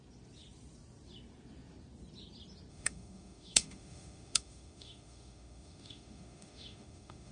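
Three sharp metallic clicks close together, the middle one loudest: the spring-loaded tools of a Victorinox Ranger Swiss Army knife snapping open or shut. Faint bird chirps repeat in the background.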